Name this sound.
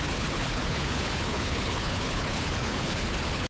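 noise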